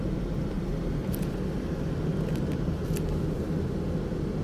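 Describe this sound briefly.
Steady low rumble of a car's engine and tyres on the road, heard from inside the moving car's cabin.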